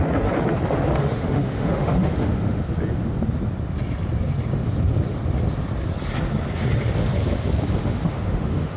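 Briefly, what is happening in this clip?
Small Chesapeake Bay waves breaking and washing up a sandy beach, with wind buffeting the microphone in a steady low rumble.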